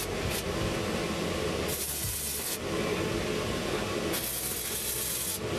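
MIG welder arc crackling and hissing as tack welds are laid on a steel-tube frame, in several bursts, with a sudden stop near the end.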